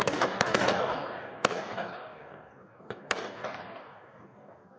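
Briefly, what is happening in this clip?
Many fireworks and firecrackers going off around a city: a dense, unbroken run of overlapping bangs and crackles, each bang trailing off in a long echo.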